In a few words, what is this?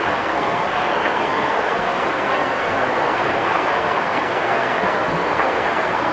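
river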